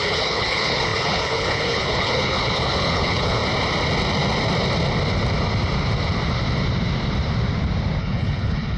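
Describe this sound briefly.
Boeing 787-8 Dreamliner's twin turbofan engines whining steadily as the jet taxis, with a lower tone that slides up and down.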